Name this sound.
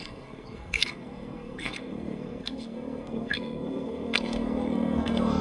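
vehicle engine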